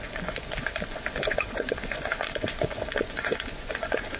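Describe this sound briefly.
Underwater crackling: a steady, irregular patter of sharp clicks picked up by a submerged camera, with a few louder snaps.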